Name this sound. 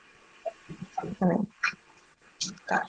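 voice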